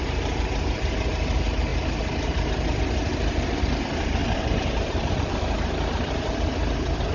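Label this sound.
truck engine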